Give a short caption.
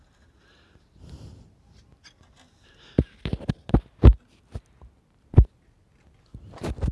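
Scattered knocks and clicks.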